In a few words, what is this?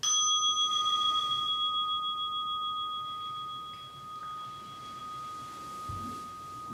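bell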